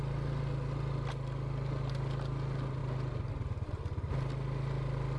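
Small motorbike engine running steadily while riding over a rough dirt track, wavering briefly about three and a half seconds in before settling again.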